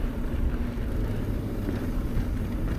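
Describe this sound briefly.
Trek Rail electric mountain bike riding fast down a dirt trail: tyres and frame rattling over the ground, with wind rumbling on the action camera's microphone.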